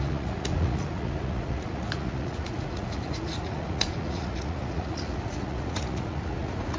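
Paper backing being peeled off adhesive mouse grip tape, with small crackles and ticks as fingers handle the tape, and a short swish near the end.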